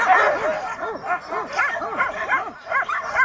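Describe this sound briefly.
A crowd of harnessed Alaskan sled dogs barking and yipping together, many voices overlapping without pause. Huskies make this noise while their teams are halted and not running.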